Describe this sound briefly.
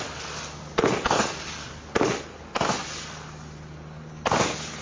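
Bright Star Strike Force consumer barrage pack firing.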